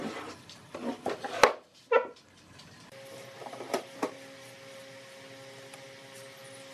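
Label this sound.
woodworking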